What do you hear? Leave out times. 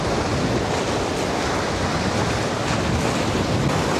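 Strong wind buffeting the microphone over choppy waves washing against a concrete reservoir bank: a steady rushing noise.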